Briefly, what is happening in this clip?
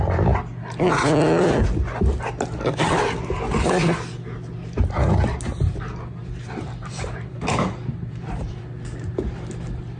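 Dog growling and vocalising in rough play, in irregular bursts.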